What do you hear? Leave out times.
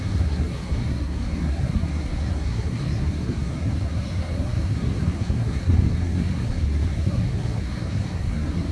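Constant low rumble of distant thunder, like a freight train going by, from near-continuous strobe lightning.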